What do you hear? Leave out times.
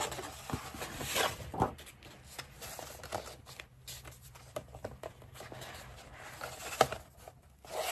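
Paper pages of a colouring book rustling and sliding under hands as a fold-out page is folded back and a page is turned.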